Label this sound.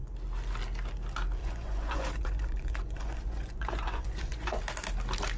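plastic wrap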